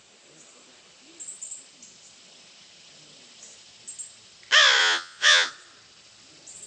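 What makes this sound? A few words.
crow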